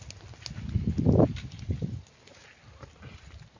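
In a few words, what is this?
leaf rustling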